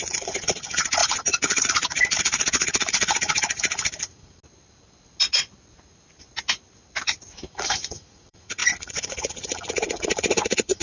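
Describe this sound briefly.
Batter being whisked by hand in a glass bowl: fast, continuous scraping and tapping of the utensil against the glass, in two long runs with a pause and a few separate clicks between them.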